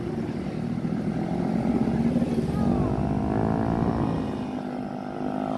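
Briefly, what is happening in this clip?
Motorcycle engine running steadily.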